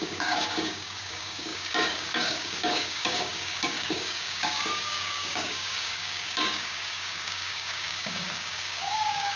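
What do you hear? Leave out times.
A metal spatula scraping and tapping against a metal wok as vegetables are stir-fried, with a steady sizzle underneath.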